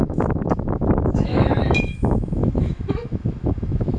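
Wind buffeting the microphone, with a single bright clink of glass bottles about halfway through.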